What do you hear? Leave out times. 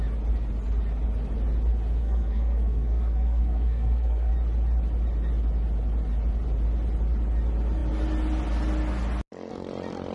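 Engine and heavy low road and wind rumble inside an old vehicle's cabin, driving on a dirt road.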